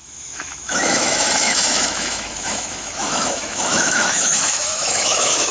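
Radio-controlled monster truck driving hard across loose gravel: motor revving up and down and tyres spraying gravel, starting about a second in.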